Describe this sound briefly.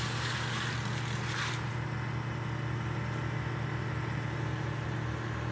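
Heavy diesel engine of tree-work machinery running steadily with a deep drone, its pitch shifting a little a few times.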